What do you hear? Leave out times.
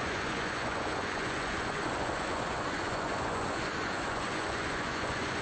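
Steady rush of wind over the onboard camera of a Skyhunter FPV plane in flight, with the electric motor and pusher propeller humming.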